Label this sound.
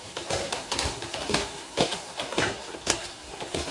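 footsteps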